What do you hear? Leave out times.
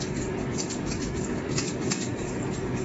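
Grooming shears snipping dog fur around the muzzle.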